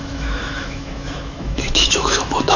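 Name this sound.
whisper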